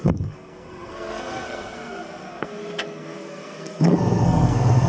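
A racing quadcopter's motors humming with several rising tones, broken by a few sharp clicks. About four seconds in comes a thud as a foot lands on a longboard, then a louder steady low hum.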